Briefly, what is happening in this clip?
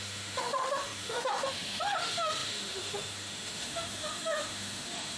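A woman's short, high-pitched squealing giggles come in clusters: ticklish laughter as the small vibrators taped to her bare soles run. Under it there is a low, steady electric buzz.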